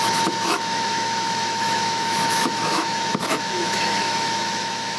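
Ninja Foodi Grill's fan running steadily while it preheats, a constant hum with a high whine. A few sharp knife clicks on the cutting board come through it as a cucumber is peeled and cut.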